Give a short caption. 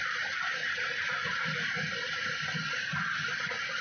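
Creamy garlic sauce simmering and bubbling in a frying pan while a spoon stirs it, with irregular small pops and gurgles over a steady hiss.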